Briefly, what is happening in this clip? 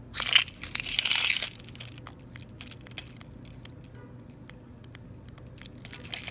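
A bunch of metal keys on a keyring jangling and clinking in about six short bursts as it is handled.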